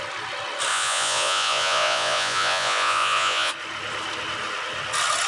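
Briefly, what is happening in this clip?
A pencil scratching over wood in a few short strokes as a cutting line is traced.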